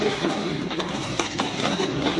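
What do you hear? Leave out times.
Electric train running on rails, with the clickety-clack of wheels over the rail joints.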